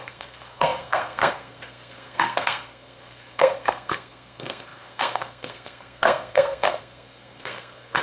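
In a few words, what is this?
slime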